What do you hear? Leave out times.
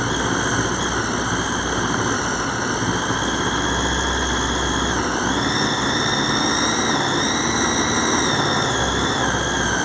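A Pampered Chef Flex Plus cordless food processor running on its highest setting, its coarse grating blade shredding a block of cold mozzarella.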